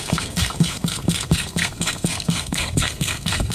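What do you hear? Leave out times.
Water pouring in a thin stream from a plastic jerrycan into a metal pan of lettuce leaves, splashing onto the leaves in a quick, even patter as a hand works through them.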